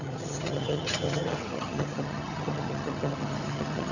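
An old, worn-out minibus driving along, heard from inside the cabin: a steady engine hum under road noise.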